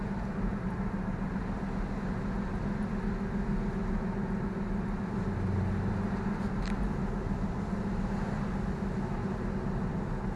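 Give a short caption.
Mercedes-Benz SLK 55 AMG's V8 engine and tyre noise heard from inside the cabin while cruising at steady speed: an even, low drone.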